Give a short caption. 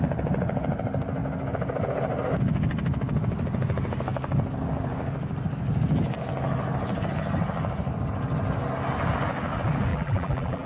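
Robinson R44 piston-engined helicopter flying low and banking, its main rotor beat and engine running steadily throughout.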